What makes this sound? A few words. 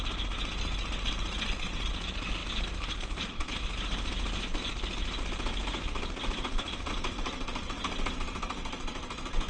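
go-kart engine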